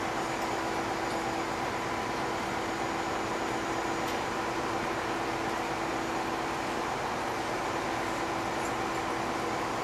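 A running engine giving a steady mechanical drone, with a constant hum and a higher held tone over it that never change.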